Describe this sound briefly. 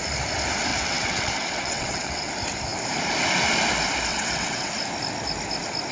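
Crickets chirping in a steady, even rhythm over a soft wash of calm sea lapping on a pebble beach.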